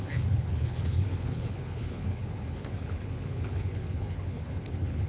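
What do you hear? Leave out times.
A low rumble that swells and fades slowly, with a few faint clicks.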